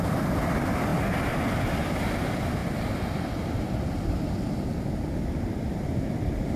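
Ocean surf breaking on a beach, a steady deep rushing rumble; the higher hiss thins out about three seconds in.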